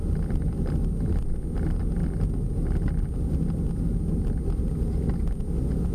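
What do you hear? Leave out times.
Van driving at road speed, heard from inside the cabin: a steady low rumble of engine and tyre noise.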